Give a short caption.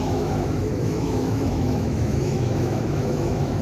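A field of 604 crate late model dirt cars' small-block V8 engines running at race speed, many engines at once in a loud, steady drone that swells and fades a little as the pack passes.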